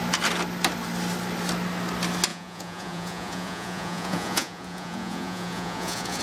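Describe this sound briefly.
Maytag 45-pint dehumidifier running: a steady hum from the water bucket vibrating with the compressor, over the whoosh of its fan.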